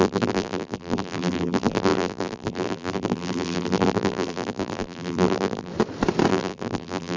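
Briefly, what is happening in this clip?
Fireworks display: shells bursting and crackling stars going off in a dense, continuous run of sharp bangs and crackle, the level rising and falling with each volley.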